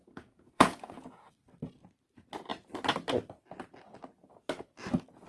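Scissors cutting into a cardboard toy box, with crackling and rustling of the packaging in short irregular bursts and one sharp knock about half a second in.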